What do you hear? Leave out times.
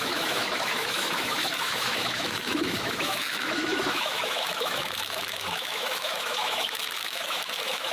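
Steady rush of running water.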